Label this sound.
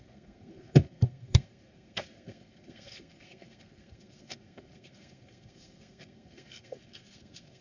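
knife sharpener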